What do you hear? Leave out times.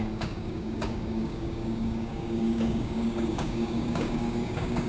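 Taiwan Railway EMU100 series train rolling past.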